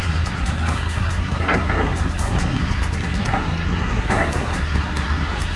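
Caterpillar backhoe loader's diesel engine running steadily under work, with two brief louder noises from the front bucket working the dirt, about one and four seconds in.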